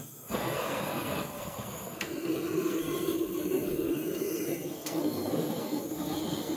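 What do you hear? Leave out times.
Handheld gas torch burning with a steady rushing hiss as its flame is held against lumps of charcoal to light them.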